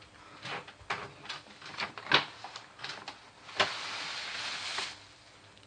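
Paper gift bag being handled and a disposable diaper pulled out of it: scattered light rustles and taps, then a steadier rustle lasting about a second shortly before the end.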